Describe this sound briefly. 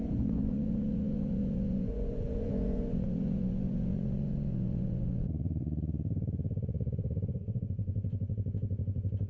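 Yamaha R3's 321 cc parallel-twin engine through an M4 Street Slayer exhaust with the baffle removed, revs rising and falling as the bike rides through bends.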